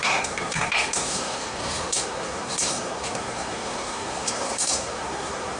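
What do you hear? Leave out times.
Steel wire brush scrubbing a red-hot forged rebar disc held in tongs on the anvil, in several bouts of rapid scratchy strokes.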